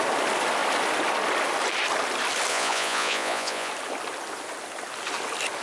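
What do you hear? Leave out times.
Ocean surf breaking on a beach.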